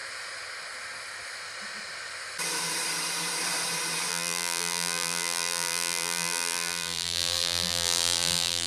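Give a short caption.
Steam locomotive 65894, an LNER J27 0-6-0, hissing steam at a standstill.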